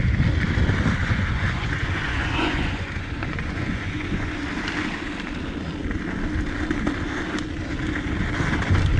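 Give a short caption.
Diamondback Mission 2 mountain bike running downhill on a dirt trail: steady wind noise on the microphone over tyre rumble, with scattered rattles and knocks as the bike goes over bumps.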